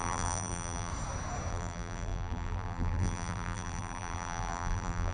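Steady wind rumble and road-traffic noise while riding a bicycle, with pedestrians' voices in the background.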